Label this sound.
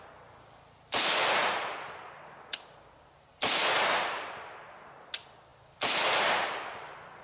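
rifle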